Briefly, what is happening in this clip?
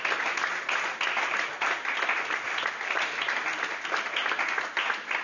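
Audience applauding, a steady dense clapping that holds at the same level throughout.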